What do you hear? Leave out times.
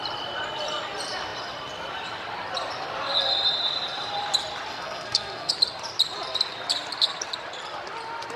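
Indoor basketball game sounds echoing in a large gym: a basketball dribbling and bouncing on the court, with short high sneaker squeaks and a steady background of players' and spectators' voices.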